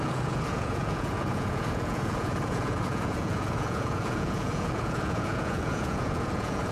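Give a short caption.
Royal Enfield Bullet's single-cylinder engine running steadily while the motorcycle is ridden along at an even pace, with a constant rush of wind and road noise.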